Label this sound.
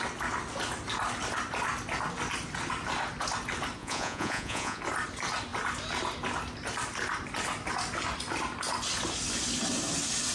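dog drinking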